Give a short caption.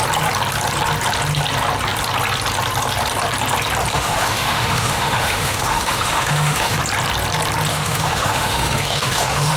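Terracotta tabletop fountain running: a thin stream of water falls steadily from a clay pot's spout into a terracotta bowl, a continuous trickle.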